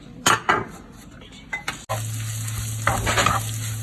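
A wooden spatula knocks twice on a glass plate about half a second in. From about two seconds in, ready-made doner meat sizzles in a frying pan with a steady hiss and a low hum underneath, and is stirred and scraped with the wooden spatula.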